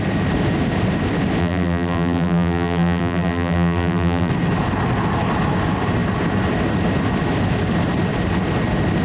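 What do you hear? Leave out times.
Steady engine drone of the low-flying survey aircraft, heard from on board, with a faint steady high whine above it.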